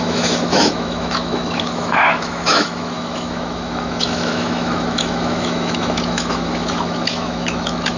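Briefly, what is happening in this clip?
Close-miked crunching and chewing of chicharong bulaklak (deep-fried pork mesentery) wrapped in lettuce, a run of many short sharp crackles. A steady hum runs underneath.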